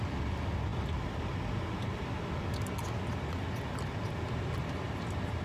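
Steady low rumble of a car heard from inside its cabin, with a few faint clicks.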